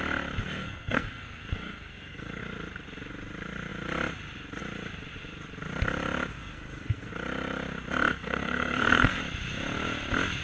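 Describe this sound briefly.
Dirt bike engine running under load on a sandy trail ride, revving up and down over and over as the throttle opens and closes, with scattered clattering knocks from the bike going over bumps.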